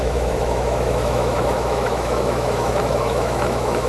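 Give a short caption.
Aquarium filter running: a steady low hum under an even hiss of moving, bubbling water.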